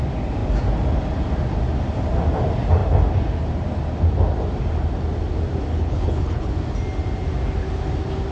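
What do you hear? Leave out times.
Toronto subway train heard from inside the car, accelerating away from a station: a steady rumble of motors and steel wheels on the rails.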